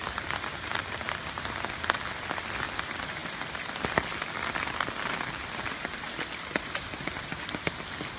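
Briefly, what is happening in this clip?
Typhoon rain falling hard on wet pavement and a puddle: a steady hiss dotted with many sharp drop impacts.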